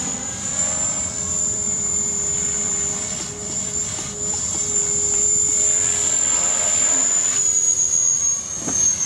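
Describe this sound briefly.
Radio-controlled model helicopter flying: a steady high-pitched whine over a lower hum.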